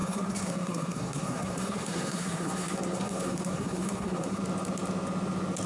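Typing on a computer keyboard: irregular key clicks, over a steady low hum.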